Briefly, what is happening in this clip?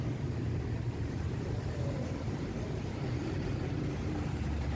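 Busy city street ambience: a steady low rumble of traffic with indistinct voices of passers-by.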